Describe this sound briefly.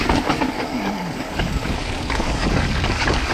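Wind rushing over the microphone and the rattle of a mountain bike riding fast down a dirt trail, with tyres on loose dirt and many short knocks over bumps.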